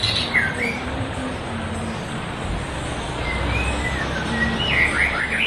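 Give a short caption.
Rushing river water with songbirds singing over it: scattered whistled calls.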